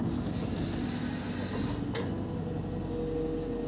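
Hitachi EX120-1 excavator's diesel engine running under digging load as the bucket scoops mud, heard from inside the cab. There is a sharp knock about two seconds in, and a steady whine over the last second or so.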